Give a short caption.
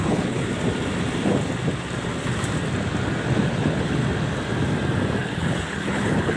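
Wind buffeting the microphone of a moving motorcycle, with the motorcycle's engine and tyres running underneath at a steady speed.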